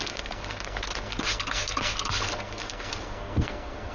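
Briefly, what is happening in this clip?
Assembly-line equipment.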